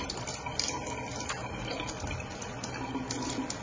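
Laboratory tap running into a sink, the stream splashing over a glass measuring cell as it is flushed with tap water.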